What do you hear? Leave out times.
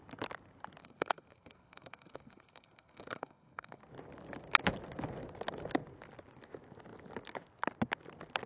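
Light rain.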